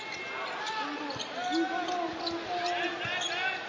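A basketball being dribbled on a hardwood court, heard as scattered knocks, under the voices of players and the arena crowd.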